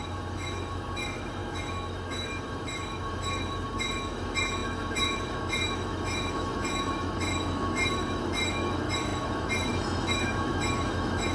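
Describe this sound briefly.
Passenger train with its locomotive rolling past on the adjacent track, the rumble of engine and coaches growing steadily louder as it draws level.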